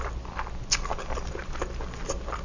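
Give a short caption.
Close-miked chewing and wet mouth sounds of a mouthful of spicy steamed scallop.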